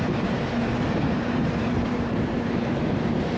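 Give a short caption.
Wind buffeting the microphone over the steady noise of a moving bus.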